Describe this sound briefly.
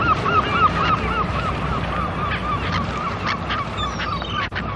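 A flock of estuary waterbirds calling.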